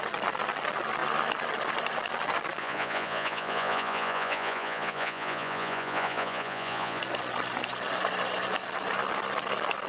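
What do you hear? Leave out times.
BMW R1200GS boxer-twin engine running at a steady speed, its note faint under a dense rushing noise full of small crackles: wind and tyre noise from riding off-road.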